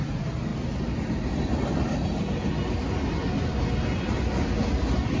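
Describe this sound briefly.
Diesel freight locomotives rumbling past at close range.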